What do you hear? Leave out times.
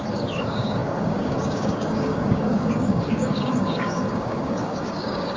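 Garden birds chirping and singing in short calls and trills over a loud, steady background hiss.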